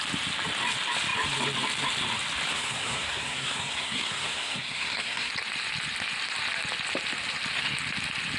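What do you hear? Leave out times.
Small whole river fish frying in hot oil in a pan, a steady sizzle with small crackles.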